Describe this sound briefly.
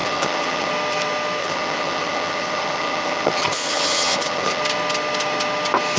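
Hard plastic Rubik's cube pieces clicking and tapping against each other and on a newspaper-covered table as the cube is taken apart and handled.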